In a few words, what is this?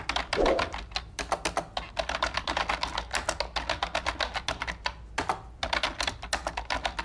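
clicking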